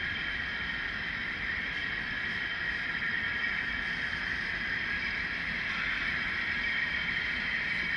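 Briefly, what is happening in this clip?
Model train running along the track: a steady whir and hum from the model locomotives' motors and the wheels rolling on the rails.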